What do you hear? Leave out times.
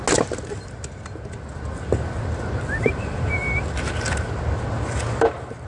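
Firewood being handled at a chopping block.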